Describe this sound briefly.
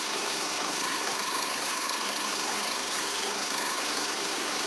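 Single-cylinder Tecumseh engine on a Snapper Hi Vac push mower running steadily just after restarting.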